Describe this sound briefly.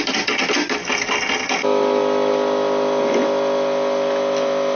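Metal parts of a cart's steering neck being handled, with scraping and a fast run of clicks as the headset is worked loose.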